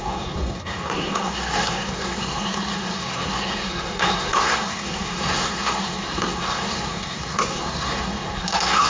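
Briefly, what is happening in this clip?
Chicken frying in its own released oil in a pan over a low flame, stirred with a utensil: a soft sizzle under irregular scrapes and clinks of the utensil against the pan.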